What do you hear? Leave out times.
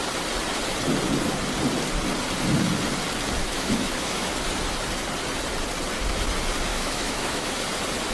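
Thunderstorm.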